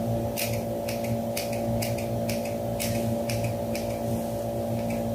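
Scissors snipping a small dog's fur around its ear: faint, crisp snips about twice a second, over a low steady hum.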